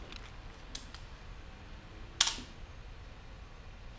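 Computer keyboard keys being typed: a few faint key clicks, then one much louder, sharp key strike about two and a half seconds in.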